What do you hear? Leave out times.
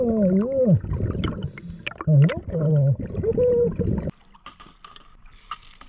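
Scuba regulator exhaust bubbling and gurgling underwater, with the diver's muffled exclamations through the mouthpiece.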